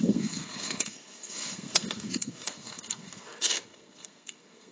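Irregular rustling and light clicks of handling, as a tape measure is drawn out and stood on the ground beside the motorcycle chain.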